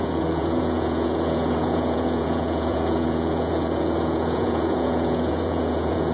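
Steady drone of a single-engine light aircraft's piston engine and propeller, heard from inside the cabin, as the plane climbs out just after takeoff.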